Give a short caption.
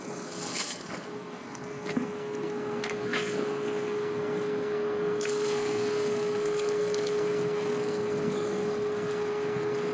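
Water poured from a plastic bucket into a plastic measuring pitcher.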